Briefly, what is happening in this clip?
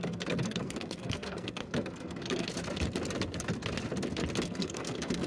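Torrential rain and hail falling, a dense, steady crackle of many small hits on surfaces.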